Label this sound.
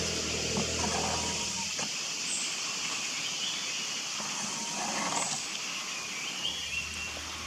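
vehicle engine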